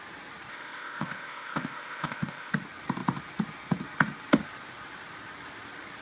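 Typing on a 2006 MacBook Pro's built-in keyboard: about a dozen quick key clicks, entering a Wi-Fi password, stopping about four and a half seconds in.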